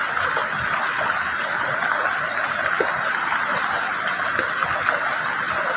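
Rain falling steadily on grass and leaves: an even hiss.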